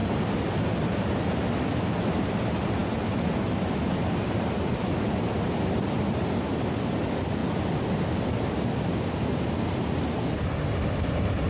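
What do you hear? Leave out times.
Rocky mountain stream rushing over stones.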